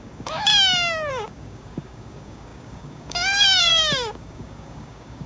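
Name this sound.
cat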